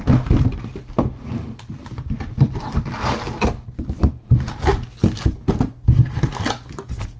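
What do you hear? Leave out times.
Foil-wrapped Topps Heritage baseball card packs being pulled from an opened cardboard hobby box and set down in stacks on a table: irregular taps and knocks with bouts of wrapper rustling.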